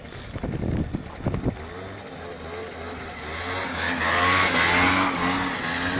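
Moped scooter engine held at high revs in a burnout on ice, its rear wheel spinning. After a couple of seconds of uneven rumbling the engine settles into a steady high note, and a loud hiss of the spinning tyre peaks about three and a half to four and a half seconds in.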